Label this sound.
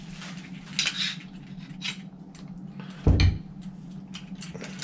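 screwdriver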